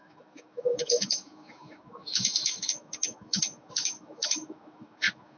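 Computer keyboard and mouse clicks: two quick runs of key taps, then single clicks about every half second as the slideshow is navigated.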